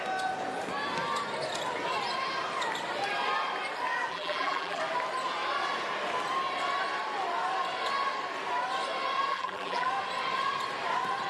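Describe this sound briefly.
A basketball bouncing on a hardwood court during play, over the steady, loud din of many voices from the crowd and bench in a large arena hall.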